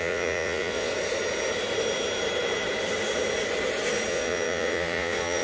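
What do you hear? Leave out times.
Bissell Little Green portable carpet extractor running with a steady motor whine, its hand nozzle drawn over wet carpet to suck up hot water and paint that has been liquefied again.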